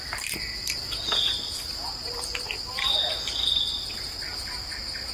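Steady, high-pitched insect drone from the forest canopy, with shorter high chirps coming and going over it. A few sharp clicks sound near the start.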